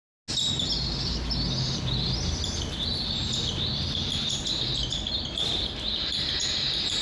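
Baby cockatiel chicks giving rapid, raspy food-begging calls while being hand-fed from a syringe. The sound starts suddenly less than half a second in and keeps going without a break.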